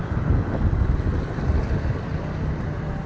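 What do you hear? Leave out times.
Riding noise on a Suzuki Raider 150 FI motorcycle: a steady rush of wind and road noise on the camera microphone, with the single-cylinder four-stroke engine running underneath at town speed.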